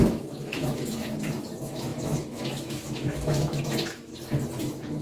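Water running steadily from a kitchen tap, with a faint low hum underneath.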